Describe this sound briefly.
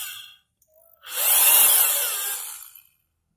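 Electric drill boring a hole into a white laminated wood panel, running in two bursts.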